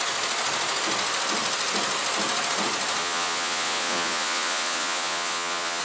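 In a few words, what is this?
noise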